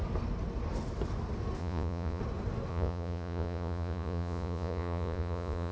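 Railway station ambience: a steady low rumble from the platforms and the escalator, with a faint steady tone coming in about four seconds in.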